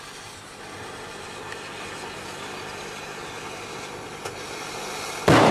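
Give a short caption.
Firecracker ignitions in the open.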